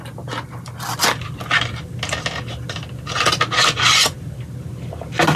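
A small box being opened and its contents handled: a series of short scraping and rustling sounds, busiest between about three and a half and four seconds in.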